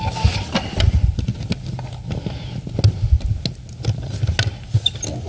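Raffle drum being spun by hand, the tickets tumbling inside: a string of irregular clicks and light rattles.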